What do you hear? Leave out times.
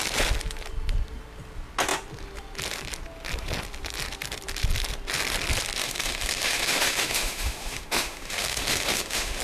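Plastic clothing bags rustling and crackling as a string-tied bundle of them is untied and handled, with a few sharper snaps.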